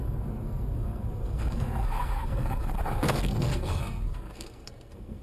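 Car on the road with a loud low rumble, then a crash about one to four seconds in: noisy scraping and impacts as the car goes off the road. The sound drops away afterwards, with a single sharp knock near the end.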